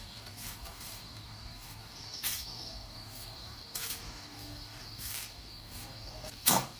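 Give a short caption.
Steel shovel scraping and scooping into a pile of sand and cement on a concrete floor, in irregular single strokes.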